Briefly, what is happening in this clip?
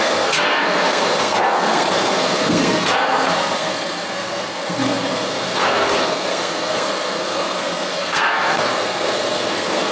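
Car elevator running.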